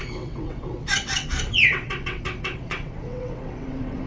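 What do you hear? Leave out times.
A bird's harsh chattering calls: a run of rapid rasping notes.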